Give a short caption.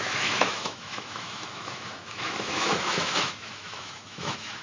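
Clothes rustling and swishing as they are pulled on and adjusted, in two longer stretches, with a few short soft knocks in between.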